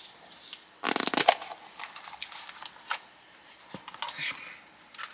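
Plastic Miniverse capsule being twisted and pulled apart: a scraping rustle about a second in that ends in a snap, then light clicks and rattles of the plastic halves and their contents.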